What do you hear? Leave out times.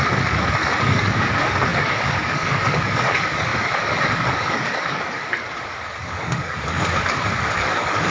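A hailstorm with heavy rain.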